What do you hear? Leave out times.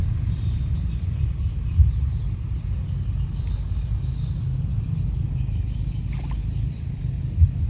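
Open-field ambience: insects and birds chirping high and often over a low steady rumble that slowly fades, with a few brief soft thumps.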